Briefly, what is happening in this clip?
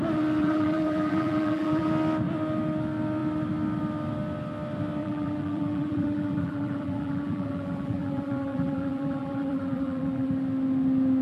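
Honda CB400SF inline-four engine with a Yoshimura slip-on exhaust, running at high revs under way.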